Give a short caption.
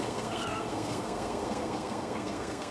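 Bull elk grazing close by: grass tearing and crunchy chewing as a run of small clicks over a steady rushing background, with a few short high chirps.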